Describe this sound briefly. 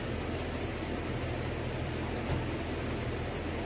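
Steady low hum of a kitchen fan.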